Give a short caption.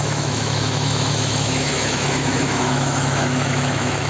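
Heavy rain falling steadily.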